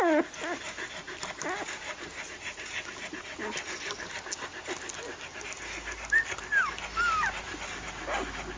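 Week-old rough collie puppies making thin, falling squeaks and whimpers while nursing, over faint clicking suckling sounds. A couple of squeaks come at the very start and a few short ones a little past the middle.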